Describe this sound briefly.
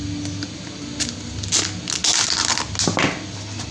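Plastic wrapping and printed lid of a chocolate surprise egg crinkling and crackling as fingers peel them off.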